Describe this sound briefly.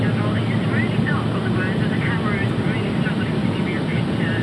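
Steady drone of an aircraft cabin in flight, with faint voices in the background.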